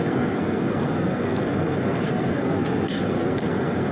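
A man chewing a mouthful of stir-fried instant noodles close to the microphone, over a steady hiss. A few small clicks come through, with one sharper click about three seconds in.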